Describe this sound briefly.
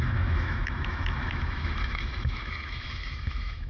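Skis sliding and scraping over packed snow, with wind buffeting the camera's microphone and a few sharp knocks from the handheld camera pole.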